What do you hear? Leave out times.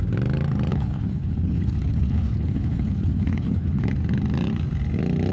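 ATV engine running hard and steadily.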